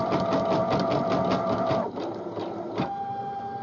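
Singer Futura embroidery machine stitching with rapid, evenly spaced needle strokes that stop about halfway as the wavy line finishes. About three seconds in there is a click, then a steady motor whine as the embroidery arm moves the hoop back to the top.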